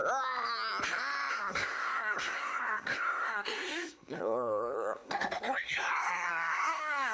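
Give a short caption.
A high-pitched voice talking in Thai.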